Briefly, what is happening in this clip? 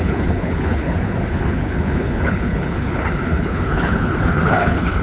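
Kintetsu 'Urban Liner' limited express electric train running on the rails, heard from the driver's cab.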